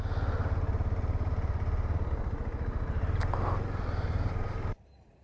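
Motorcycle engine running while riding, with wind and road noise over it, cutting off abruptly about four and a half seconds in.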